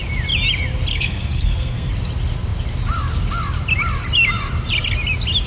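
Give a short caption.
Nature ambience of crickets chirping in a steady, regular pulse, with birds chirping in short scattered notes over a low steady rumble.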